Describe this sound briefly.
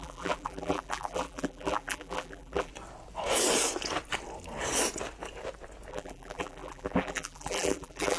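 Close-miked chewing of saucy wide flat noodles.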